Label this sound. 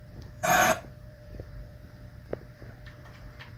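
room tone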